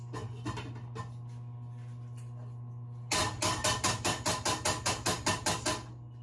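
Rapid, evenly spaced run of about fourteen sharp kitchen knocks, about five a second, over a steady hum. A few lighter clatters come between about half a second and a second in.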